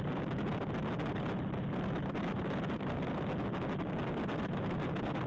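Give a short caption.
Motorcycle engine running steadily at road speed, heard under loud, constant wind noise on the microphone.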